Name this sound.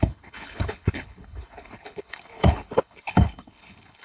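knocking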